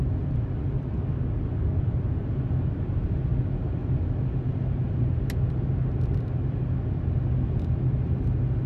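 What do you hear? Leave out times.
Steady drone inside a car cruising on a highway: a low engine and drivetrain hum under tyre and road noise, with a few faint ticks.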